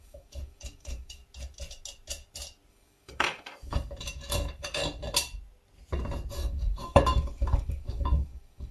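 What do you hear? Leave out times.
Small metal parts clinking and rattling as they are handled, in irregular bunches of knocks with a faint ring to some of them.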